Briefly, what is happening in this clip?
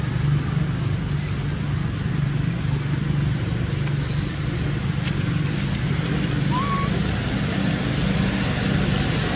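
Steady low rumble throughout.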